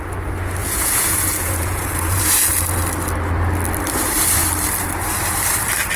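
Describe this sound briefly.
Steady outdoor background noise.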